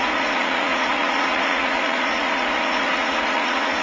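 Steady hum and hiss of running aquarium equipment, with an air stone's bubble stream going.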